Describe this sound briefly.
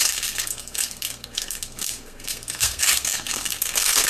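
Foil trading-card pack wrappers being torn open and crinkled by hands in nitrile gloves, in irregular crackling bursts.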